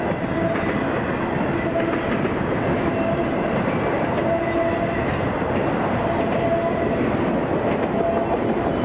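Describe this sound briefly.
Freight cars of a Florida East Coast Railway train rolling past close by: a steady rumble and rattle of wheels over the rails.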